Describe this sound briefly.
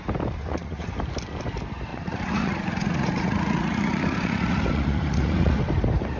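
Hero motorcycle running as it is ridden along, with road noise.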